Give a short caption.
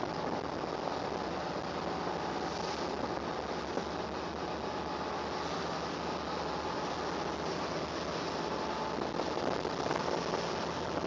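Pilot boat underway at speed, heard from on board.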